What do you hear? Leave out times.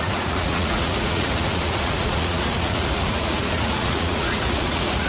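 Waterfall: water pouring over a wide weir-like ledge and spilling down shallow stepped cascades, a steady even rush of falling water.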